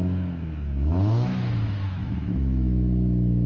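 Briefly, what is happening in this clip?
A Subaru Crosstrek's flat-four boxer engine, idling cold and being blipped through a Nameless Executive 5-inch axleback muffler.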